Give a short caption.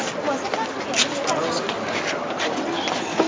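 Indistinct chatter of several people talking, with scattered light clicks and taps.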